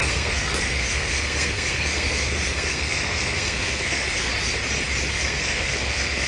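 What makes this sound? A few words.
insects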